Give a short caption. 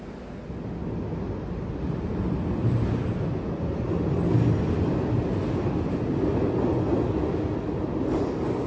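A Sydney Trains Tangara double-deck electric train pulling into an underground station platform.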